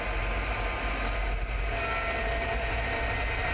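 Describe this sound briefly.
Cockpit noise of a KAI T-50B jet trainer in flight during an aerobatic display: a steady rush of engine and airflow noise with a faint turbine whine that shifts in pitch and drops out a few times.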